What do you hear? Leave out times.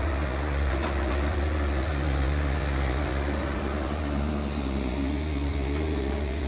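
Caterpillar tracked excavator's diesel engine running with a deep steady hum and a constant higher tone, its note stepping up and down as the hydraulics take load while the bucket moves earth.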